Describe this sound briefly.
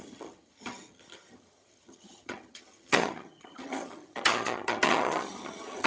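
Metal baking pans and an oven's pull-out storage drawer being handled by a baby: irregular knocks, clanks and scrapes.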